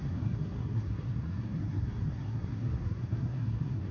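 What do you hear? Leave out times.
Cabin noise inside a Boeing 787-9 Dreamliner on approach to landing: a steady low rumble of engines and airflow heard from a window seat, with no sudden sounds.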